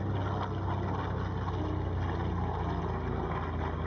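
A Grumman TBM-3 Avenger's twin-row radial engine and propeller droning steadily as the aircraft flies past.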